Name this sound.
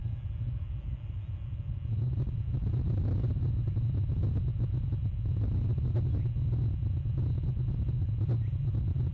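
rumble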